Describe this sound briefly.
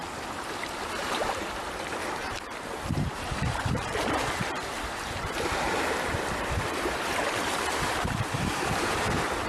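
Small sea waves washing over a low rocky shore, with wind gusting across the microphone in irregular low thumps.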